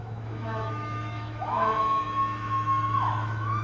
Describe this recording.
Vuvuzelas, shouts, screams and fireworks after Holland-Uruguay